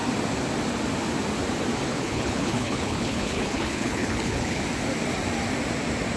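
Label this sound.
waterfall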